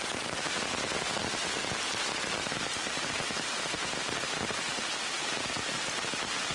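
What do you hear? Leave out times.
Heavy rain falling.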